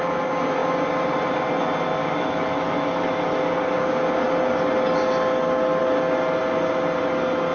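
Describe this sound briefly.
Horizontal CNC induction hardening machine running: a steady electrical hum with a constant higher tone over a steady hiss.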